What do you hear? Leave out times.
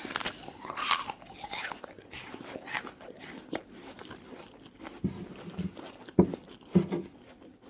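Close-miked bites into a crisp red apple.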